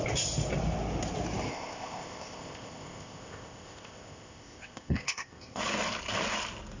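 Mocha poured from a glass measuring jug over ice into a plastic cup, with the ice clinking as the pour fades away. A sharp click comes about five seconds in, followed by a few smaller knocks as the cup is handled.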